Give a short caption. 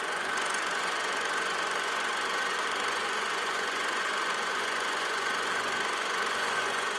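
A steady, rapid mechanical clatter, like a small machine running.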